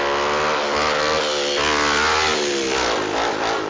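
Motorcycle engine running as the bike rides along, a steady note with small rises and falls in pitch.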